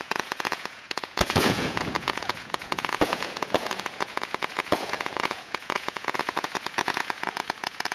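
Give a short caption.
Consumer fireworks.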